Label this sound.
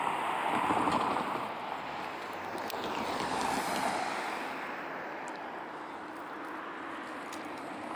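crossing bell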